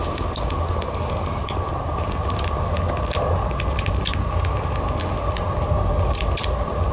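Very young kitten sucking on a person's finger: faint, irregular wet clicks and smacks, the loudest about four seconds in.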